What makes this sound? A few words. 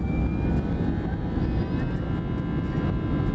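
jet engine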